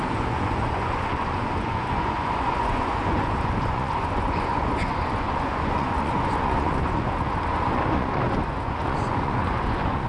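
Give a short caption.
Traffic noise from a bicycle riding a bike lane beside a road, with steady wind and tyre rumble.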